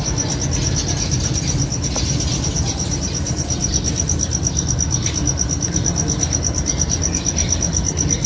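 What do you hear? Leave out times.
An insect trills steadily at a high pitch.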